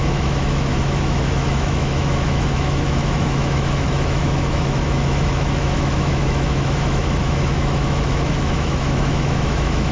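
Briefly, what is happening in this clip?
Helicopter in flight, heard from on board: a loud, unchanging drone of engine and rotors with a steady low hum beneath.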